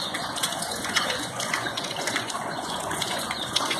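Steady rain falling, with scattered drop ticks through it.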